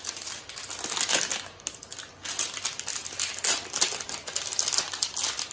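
Metallic anti-static hard-drive bag crinkling as it is torn open and handled, in an irregular run of rustles.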